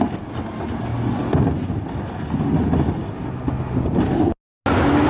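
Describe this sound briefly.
CCC LET2 Pakmor rear-loader garbage truck working a collection stop: its engine runs at a steady raised speed while the semi-automatic cart tipper and hydraulics operate, with scattered knocks and clanks of carts and metal.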